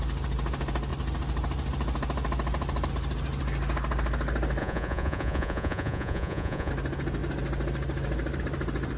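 Steady cabin noise of a Robinson R44 Raven helicopter in flight: its Lycoming six-cylinder piston engine and rotors running with an even, low drone.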